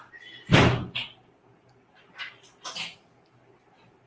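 A single dull thump about a second in, with a smaller knock just after it and a few faint short noises later on.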